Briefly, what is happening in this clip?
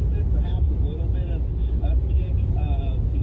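Steady low road and engine noise inside a moving car, with indistinct voices talking throughout.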